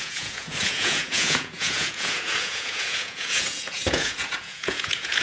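Cardboard packaging and packing material rubbing and scraping as a TV box is opened and the packing pulled out, with a sharp knock about four seconds in.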